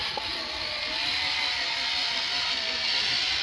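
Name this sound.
RC car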